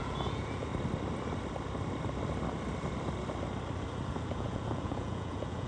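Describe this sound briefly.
Motorcycle engine running at a steady cruise, its hum holding an even pitch over road and wind noise.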